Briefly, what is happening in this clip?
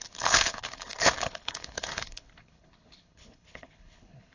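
Foil trading-card pack wrappers being torn open and crinkled by hand, in repeated bursts of tearing and rustling. Quieter handling of the cards follows.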